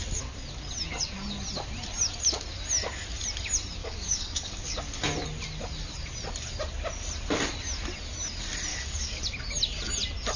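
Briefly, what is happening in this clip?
Birds chirping constantly.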